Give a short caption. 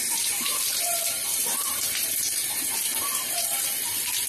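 Tap water running and splashing over hands and wrists as they are wetted under the stream, a steady hiss broken by irregular splashes.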